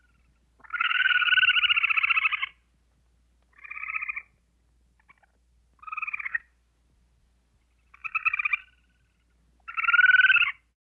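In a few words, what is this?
animal call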